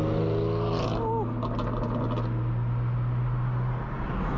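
Straight-piped BMW M4 F82's twin-turbo inline-six running steadily at cruise through a non-resonated AWE Track exhaust, a loud, even drone, dipping briefly about four seconds in.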